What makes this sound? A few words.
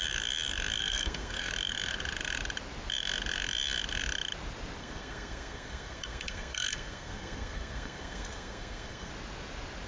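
fishing reel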